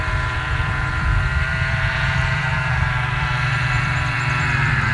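Flex-wing microlight trike's engine and propeller running at full power as it lands slowly, a steady drone growing gradually louder as it comes closer, dipping slightly in pitch near the end.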